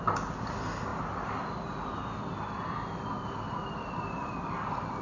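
Steady background noise with a faint whine that falls slowly in pitch over several seconds, and a couple of light knocks about half a second and half a second in.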